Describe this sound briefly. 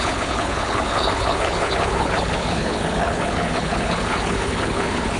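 Old Mercedes-Benz truck diesel engine idling steadily just after being started.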